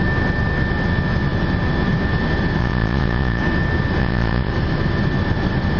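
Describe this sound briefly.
Helicopter in steady cruise heard from inside the cabin: a constant low rumble with a steady high whine over it.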